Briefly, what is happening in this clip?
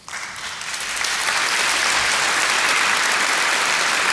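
Audience applauding.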